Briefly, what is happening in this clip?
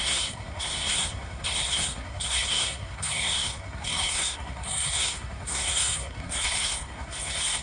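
Small electric bench grinder's abrasive wheel grinding the teeth of a long saw blade one tooth at a time.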